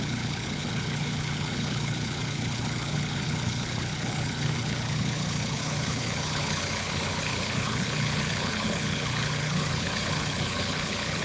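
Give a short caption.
Boat motor running steadily with an even low hum, while the boat moves across the lake.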